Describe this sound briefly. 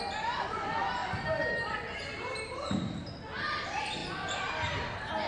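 A basketball bouncing on a hardwood gym floor, heard as several scattered thuds, under continual crowd voices and shouting in a large echoing gym.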